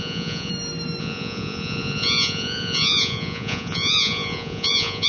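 Small shaggy dog whining: one long, high whine that rises slowly, then a run of five short rising-and-falling whimpers in the second half.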